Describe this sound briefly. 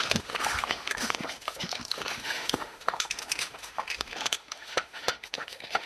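Black Labrador eating from glass dishes: close, wet licking and crunching of kibble, with its muzzle clinking against the glass.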